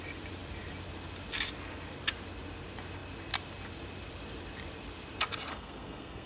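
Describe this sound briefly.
A handful of light, sharp clicks and taps as small printed circuit boards and brass standoffs of a Proxmark3 Easy are handled and fitted together.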